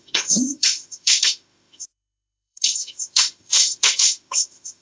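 Chalk tapping and scratching on a blackboard as symbols are written: a run of short, sharp strokes with a gap of about a second in the middle.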